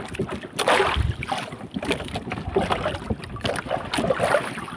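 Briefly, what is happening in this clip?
Choppy water slapping and sloshing against the hull of a small fishing boat, with wind buffeting the microphone and a few sharp knocks.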